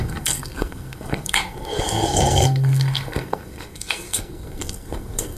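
Close-miked chewing and biting of sausage, with sharp mouth clicks and smacks throughout and a brief low hum about halfway.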